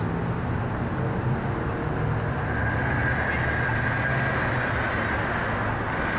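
Steady low rumble of idling car engines and street traffic. A thin, steady high whine joins about two and a half seconds in.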